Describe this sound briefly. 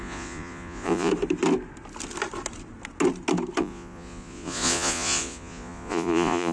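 Junk being handled and moved about in a dumpster: irregular knocks and clatters of hard plastic and cardboard, with plastic bags rustling.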